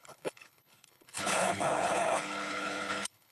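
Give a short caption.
Proxxon PD 250/e mini lathe running in three short bursts, starting and stopping with brief pauses between, as it takes repeated thread-cutting passes on a steel part.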